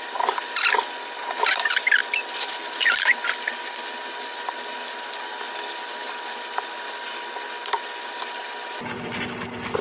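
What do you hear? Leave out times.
Food-prep handling sounds: thin plastic gloves rustling and crinkling, a knife cutting through a kimbap roll on a wooden board, and a plastic container being handled. They come as scattered clicks and crinkles.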